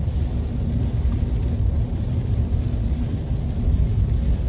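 Inside a car's cabin while driving in heavy rain: a steady low rumble of engine and tyres on the wet road, with a faint hiss over it.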